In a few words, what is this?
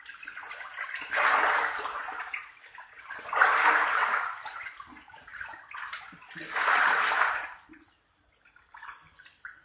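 water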